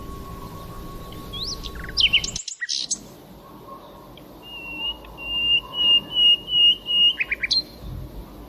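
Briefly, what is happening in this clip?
Small birds chirping and calling.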